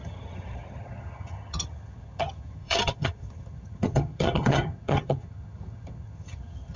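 Clatter of things being handled: a quick run of sharp clicks and knocks, densest between about one and a half and five seconds in.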